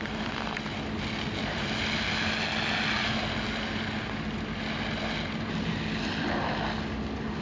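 Steady engine drone with a constant hum, typical of a fire engine's pump running to feed the hose lines, under the hiss of a hose stream spraying water.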